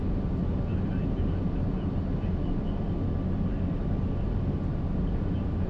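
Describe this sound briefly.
Steady low rumble of airflow and engine noise inside an Airbus A380's flight deck on final approach.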